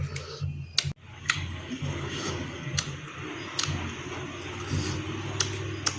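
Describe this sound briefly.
A person chewing meat with the mouth open.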